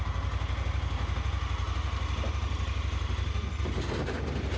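Vehicle engine idling with a steady low throb, with a brief clatter about four seconds in.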